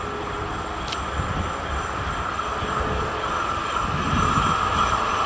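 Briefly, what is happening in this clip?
A passenger train of Czech Railways coaches passing over a level crossing.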